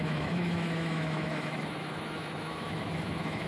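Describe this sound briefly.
KZ shifter kart's 125 cc two-stroke engine at racing speed, its pitch repeatedly climbing under throttle and dropping in steps through gear changes and braking.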